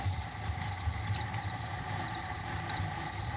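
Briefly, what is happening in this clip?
A steady chorus of crickets chirping over a low, even hum.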